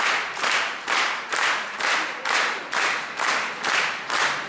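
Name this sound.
audience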